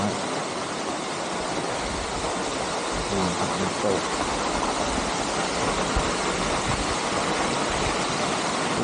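Waterfall: a steady rush of falling water.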